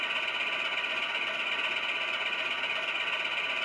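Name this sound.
model locomotive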